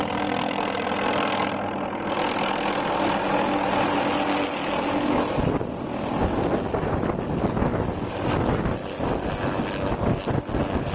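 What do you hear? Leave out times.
MD 500 helicopter's turbine engine and five-bladed rotor running close by as it comes in low and settles onto the ground.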